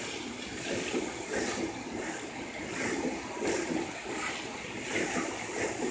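E233 series 7000 electric commuter train pulling out and running past close by, a steady rushing rumble from its wheels on the rails with a loose beat of louder clacks about every half second to second.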